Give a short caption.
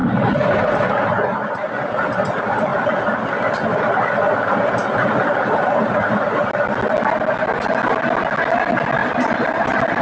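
Air-mix lottery draw machine running: a steady rush of air with many plastic lottery balls clattering against the clear acrylic chamber as they are mixed.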